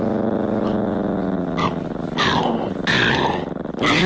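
Small chihuahua growling: one long continuous growl, then a few short, louder growling bursts in the second half.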